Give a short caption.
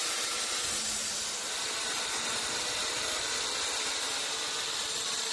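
Log band saw ripping lengthwise through a teak log, a steady even noise of the blade cutting.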